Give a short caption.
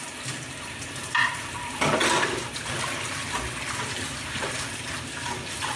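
Kitchen tap running into a sink as a cooking pan is rinsed out, with a few sharp clanks of the pan against the sink.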